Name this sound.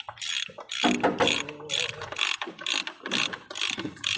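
ratchet wrench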